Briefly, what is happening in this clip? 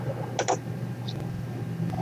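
Computer mouse clicking: about half a dozen short, sharp clicks, several coming in quick pairs, over a faint steady hum.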